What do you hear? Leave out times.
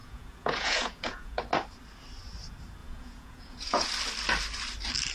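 Light handling noises from the plastic capsule-filler parts: a series of short scraping, rustling strokes with scattered small clicks.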